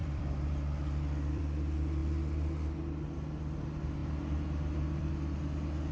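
Vehicle engine running steadily while driving, heard from inside the cab as a steady low drone with road noise.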